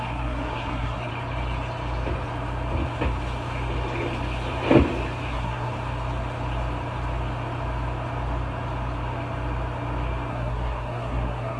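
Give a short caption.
Steady appliance hum in a kitchen, broken by a few sharp knocks of cookware on an electric stove.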